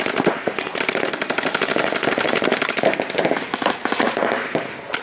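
Paintball markers firing in rapid strings of shots, many a second, with several guns overlapping.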